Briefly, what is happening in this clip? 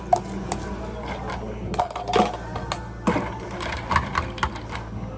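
Irregular clicks and knocks of a long spoon and ice against a plastic drink cup as a mango yogurt drink is stirred, over a steady low hum.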